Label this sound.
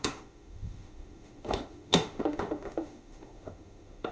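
knocks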